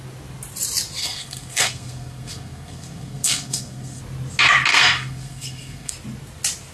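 Thin plastic backing film being peeled off a thermal pad and handled by gloved hands: a run of short crinkles and rustles with a few sharp clicks, the loudest crinkle about four and a half seconds in.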